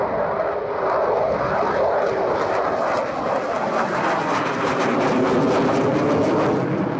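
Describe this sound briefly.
Eurofighter Typhoon's twin EJ200 jet engines at full takeoff power as it climbs out, a loud steady jet noise.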